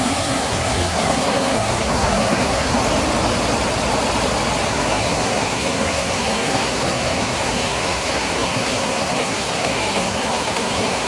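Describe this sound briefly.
Creek water rushing over rocks and small rapids: a steady, even rush of running water.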